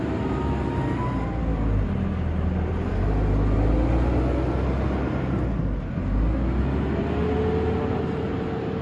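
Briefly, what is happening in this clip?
A JLG telehandler's diesel engine runs under load while the boom is worked and the machine moves. The engine revs up and settles back several times.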